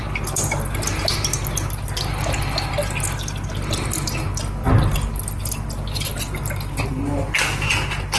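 Sherry vinegar being poured and dripping, faint, with a few small clicks and a soft knock a little past halfway.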